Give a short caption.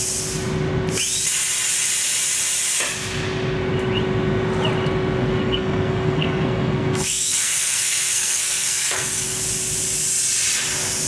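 CNC plasma cutter with a Hypertherm torch cutting steel plate: the plasma arc gives a loud steady hiss over a constant low hum. The hiss stops and restarts several times as the torch finishes one cut and pierces the next.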